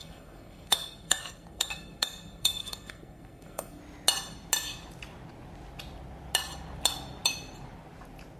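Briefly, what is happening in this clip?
Spoon clinking and scraping against a plate while rice is scooped up and eaten, in many sharp, irregular clinks.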